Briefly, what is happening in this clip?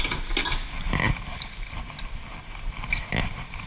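Irregular metal clinks and knocks of a spanner and hands working on a metal lathe's tool post and compound-slide nuts, with the lathe not running.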